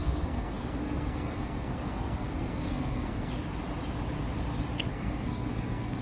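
Steady rumble of highway traffic, with short high chirps of small birds now and then and a faint click about four and a half seconds in.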